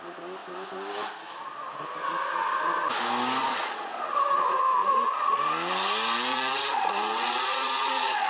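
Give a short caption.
Mazda RX-7 FD drifting: its engine revs rise and fall again and again under hard driving, with tyres squealing through the slides.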